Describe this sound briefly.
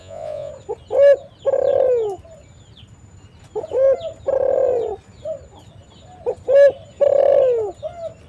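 Spotted dove (tekukur) cooing over and over.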